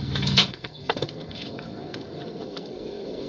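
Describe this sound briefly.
Clicks and rustling of a TV circuit board and its wires being handled and set back into the chassis.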